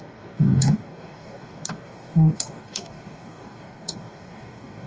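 Computer mouse buttons clicking, about six separate clicks spread out, as elements are selected and dragged in a 3D program. There are also two short low sounds, the louder one about two and a half seconds in.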